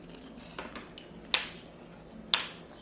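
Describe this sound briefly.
Crunching of a hard corn taco shell being bitten and chewed close to the microphone.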